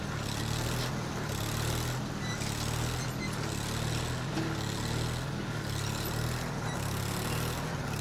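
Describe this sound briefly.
Heavy farm machine engine running steadily under load.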